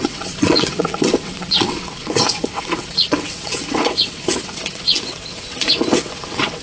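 Hands mixing and squeezing damp carp groundbait in a bucket: a run of irregular soft pats, squelches and scrapes, one or two a second.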